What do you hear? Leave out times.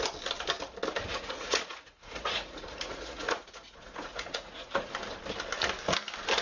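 Stiff clear plastic blister packaging crinkling and crackling as it is prised and pulled away from its cardboard backing card, which tears in the process.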